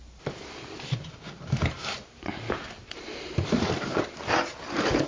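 Cardboard board-game box being slid out from a shelf and handled, an irregular run of scrapes, rustles and light knocks starting about half a second in.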